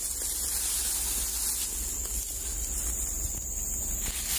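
Wind rumbling on the phone microphone over a constant high-pitched hiss of forest background noise, with no distinct event.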